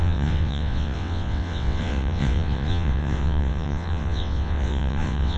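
Freight train wagons rolling away along the track, a steady low rumble.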